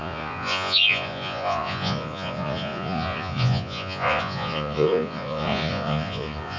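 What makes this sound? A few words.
water, budgerigar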